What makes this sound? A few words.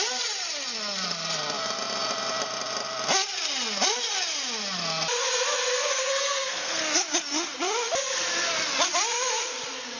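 nitro RC engine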